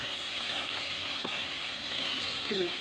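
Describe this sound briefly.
Tilapia steaks frying in hot oil in a metal pan, a steady loud sizzle.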